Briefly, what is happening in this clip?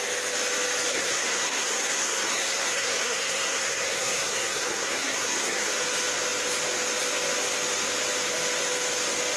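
DEVE hydraulic elevator running as the car travels in its shaft: a steady hum with a rushing hiss from the hydraulic drive.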